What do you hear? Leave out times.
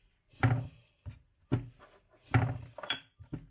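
Thuds and knocks on a wooden cutting board as bun dough is pressed flat by hand and worked with a wooden rolling pin: about seven separate strikes.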